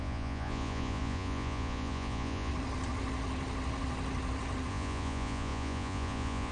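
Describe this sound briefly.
Heavy diesel engine of a mobile crane idling steadily with a low rumble and a constant hum.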